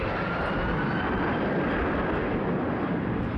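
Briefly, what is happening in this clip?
Airbus A330-200F freighter's Pratt & Whitney PW4000 turbofans spooling up to takeoff thrust.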